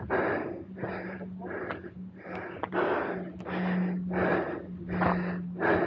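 A man breathing hard in fast, heavy puffs, about two a second, winded from climbing a long flight of trail steps.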